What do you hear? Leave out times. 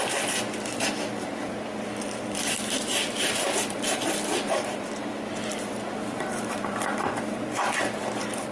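Chef's knife chopping cooked bacon on a wooden cutting board, in repeated bursts of quick taps of the blade on the board with short pauses between.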